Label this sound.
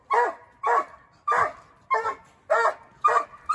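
dog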